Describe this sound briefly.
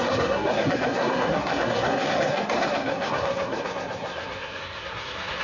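Miniature park-railway steam locomotive and its carriages running past, with a rapid beat of chuffing and clattering wheels.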